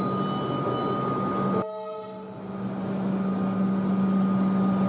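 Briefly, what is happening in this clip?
Electric suburban train at an underground platform, giving out a loud, steady electrical hum.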